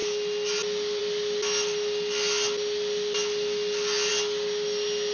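Table saw running with a steady hum while short maple pins are cut to length in a crosscut jig: a series of brief cutting bursts about a second apart. The sound stops suddenly near the end.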